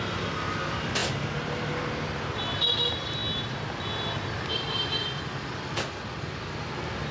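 Steady street-traffic noise of passing motorbikes and engines, with short high horn toots about two and a half and four and a half seconds in. Two sharp clicks are heard, one about half a second in and one about five and a half seconds in.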